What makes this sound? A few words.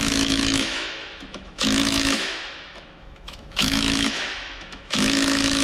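cordless ratchet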